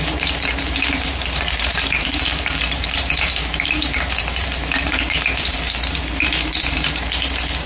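A tempura-battered fritter of grasshoppers and hornets frying in oil in a small cast-iron skillet: a steady sizzle with frequent small, irregular pops and crackles.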